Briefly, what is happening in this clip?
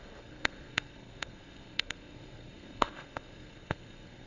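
Scattered sharp ticks and taps, about a dozen at uneven intervals.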